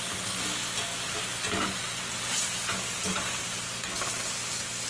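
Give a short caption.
Hamburger patties, mushrooms and onions sizzling in a cast iron skillet, with a slotted spatula scraping and knocking against the pan several times as the food is pushed around.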